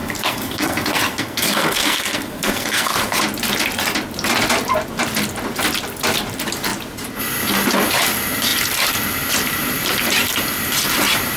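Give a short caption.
Chicken, potatoes and onions sizzling in a frying pan while they are tossed with silicone-tipped tongs.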